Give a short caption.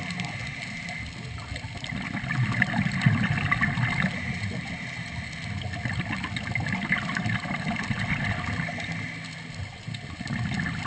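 Muffled underwater noise from divers breathing on a third-lung hookah rig.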